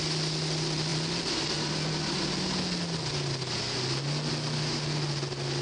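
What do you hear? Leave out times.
Engine of a wakeboard tow boat running at a steady pitch under the loud rush of its churning wake and wind on the microphone.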